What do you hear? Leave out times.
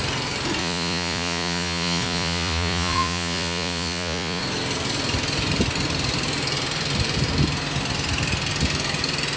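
A motor running steadily, with a low hum and a faint high whine.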